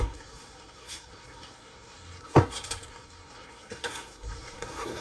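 A metal spoon knocking against a stainless steel pot of chicken bhuna a few times, the loudest knock about two and a half seconds in, over a faint steady hiss from the simmering pot.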